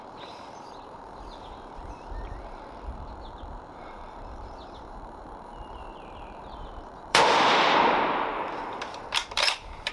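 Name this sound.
rifle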